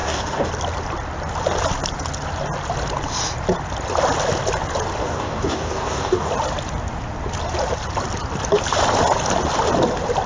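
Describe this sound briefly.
Canoe paddles dipping and pulling through river water, with irregular splashing and trickling from the strokes and the moving hull, and a few sharp knocks.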